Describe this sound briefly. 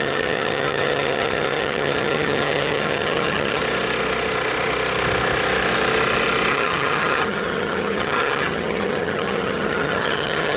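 Handheld electric demolition hammer chiselling into a masonry wall, a loud continuous rapid hammering that runs on through several cuts.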